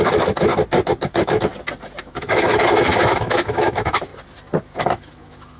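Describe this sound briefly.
A small hand file rasping on a metal piece clamped in a bench vise, in several runs of rapid back-and-forth strokes.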